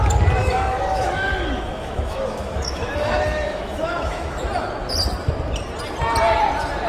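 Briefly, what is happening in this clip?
Cloth dodgeballs thudding on a wooden sports-hall floor and off players during rally play, with players shouting and calling in a large echoing hall.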